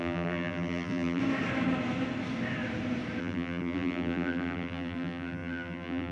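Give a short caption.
Metronom double-deck coaches, hauled by an electric locomotive, rolling past along a station platform.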